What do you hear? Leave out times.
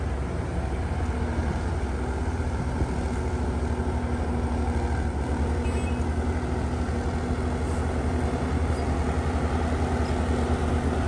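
Diesel engine of a bulldozer running steadily.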